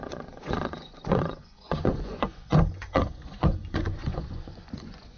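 Handling noise on a wooden dock while a fish is being landed: thuds, bumps and footsteps on the planks and on the camera. The loudest are a quick run of sharp knocks about one and a half to three and a half seconds in.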